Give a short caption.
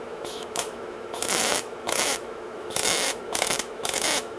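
MIG welder tack- and stitch-welding filler patches into a steel car dash.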